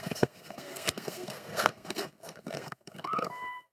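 Handling noise on a phone's microphone: irregular scraping, rubbing and knocking as the phone is moved and turned around, with a brief high tone near the end before the sound cuts out abruptly.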